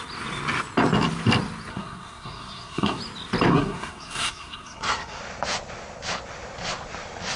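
A freshly sawn wooden slab being slid and lifted off a log on a chainsaw mill's bed: a few knocks and scrapes of wood, the loudest about three and a half seconds in, then faint light taps.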